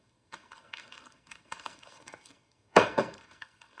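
Things being handled on a tabletop: light clicks and rustling, then a sharp knock about three seconds in as something hard is set down.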